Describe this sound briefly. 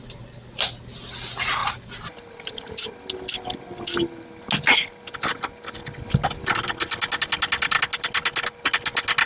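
Hand ratchet wrench clicking in two long runs of rapid clicks, separated by a pause with a few single metallic knocks, as the mounting bolts of a rear disc brake caliper are turned out to remove the caliper.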